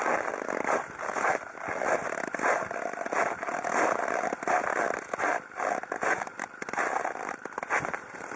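Footsteps crunching through snow: a steady walking rhythm of crunches, one step after another.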